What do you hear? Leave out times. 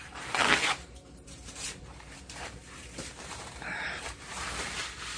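Rustling of a paper tissue as it is handled and pressed to the face.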